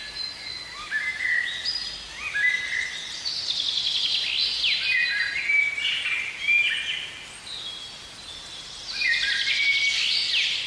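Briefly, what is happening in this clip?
Songbirds calling in the trees.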